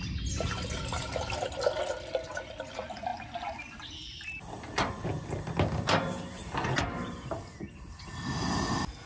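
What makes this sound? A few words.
water pouring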